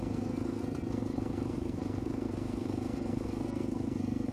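AJP PR7 single-cylinder motorcycle engine running steadily at a cruise on a dirt track, about 40 km/h, with an even, fast pulsing to its note.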